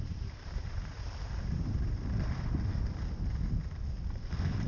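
Wind buffeting the microphone during a fast ski descent, a heavy low rumble, with the hiss of skis running over packed snow.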